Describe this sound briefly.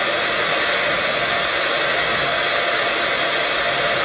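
Handheld craft heat tool (an embossing-style heat gun) running steadily, its fan blowing hot air onto heat-shrink tubing to shrink it around a shoelace end.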